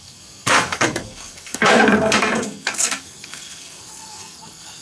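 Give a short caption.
Hollow green bamboo poles being handled: scattered sharp wooden knocks as they are set down and struck against each other, with a few longer stretches of scraping and rubbing. A steady high insect chirring runs underneath.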